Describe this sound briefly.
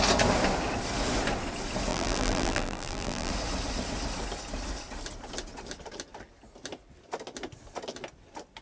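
1981 Jeep J20's AMC 360 V8 running rough on its first start in a revival.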